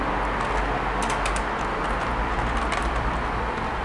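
Typing on a computer keyboard: irregular key clicks in short runs, over a steady low hum.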